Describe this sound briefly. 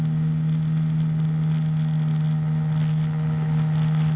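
Small engine of a motorized hang glider running steadily at constant throttle, a steady drone with an unchanging pitch, with wind hiss over it as the glider climbs slowly under power.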